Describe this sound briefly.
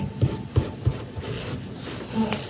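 Wooden graphite pencil scratching faintly across sketchbook paper in short, irregular strokes as lines are sketched.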